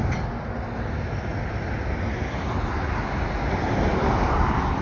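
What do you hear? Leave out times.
Road traffic.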